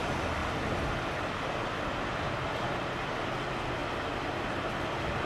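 Diesel engines of Scania P280 fire engines running slowly in street traffic: a steady low rumble mixed with road noise, and no siren sounding.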